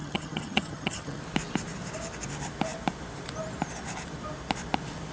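Plastic stylus tip tapping and clicking on a tablet's glass screen while handwriting: a run of light, irregular taps.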